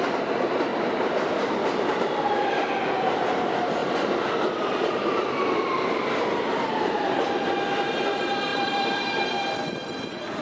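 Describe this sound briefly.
R160B subway train pulling into an elevated station: its wheels rumble loudly on the rails as it rolls along the platform, under a steady electric motor whine.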